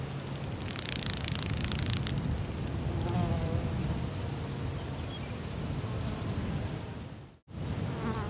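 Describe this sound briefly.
Outdoor wildlife ambience: a steady low rumble under a faint, even insect ticking.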